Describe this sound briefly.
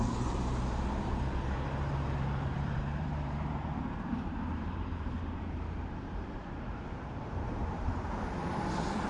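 Outdoor traffic ambience: vehicle engines running.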